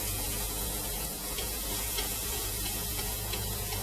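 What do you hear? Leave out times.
Carrots and mushrooms sizzling as they are stir-fried in a frying pan.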